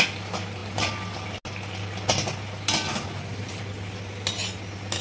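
Hot oil sizzling around a maida pastry cup deep-frying in a wok. A steel bowl sits inside the cup to hold its shape, and a perforated steel spatula clinks against the bowl several times.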